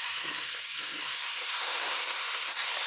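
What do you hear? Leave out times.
Freshly added red amaranth (kosala saag) leaves and half-cooked potato cubes sizzling in a steel kadai over the flame, a steady frying hiss that slowly swells, with a few faint clicks.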